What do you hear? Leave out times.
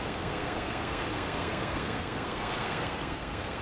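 Ocean surf: a steady rush of breaking waves and moving water, swelling gently in level.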